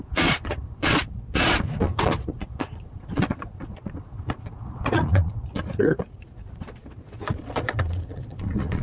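Small hardware, casters and screws, being handled on a wooden workbench: four sharp clacks in the first two seconds, then scattered light clicks and knocks.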